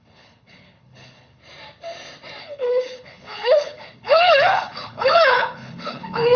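A young woman whimpering and crying: soft breathy sobs, then from about two and a half seconds in, several loud wavering wails that rise and fall in pitch. The exorcist takes her wailing for a spirit (preta) coming up.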